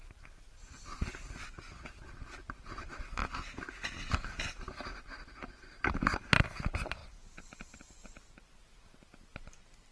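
Close rustling and knocking of clothing and gear against the camera as someone walks on foot. A louder cluster of knocks comes about five and a half to six and a half seconds in, then lighter scattered ticks follow.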